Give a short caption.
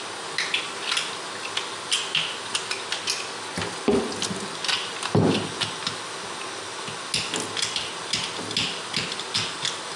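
Tap water running steadily into a utility sink while a knife scrapes and picks gristle off a boiled bear skull, making many short sharp scraping clicks.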